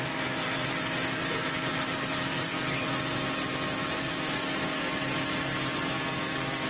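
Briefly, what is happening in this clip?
Multirotor drone with Readytosky 930 kV brushless motors and 1045 propellers hovering: a steady hum of motors and propellers made of several held tones.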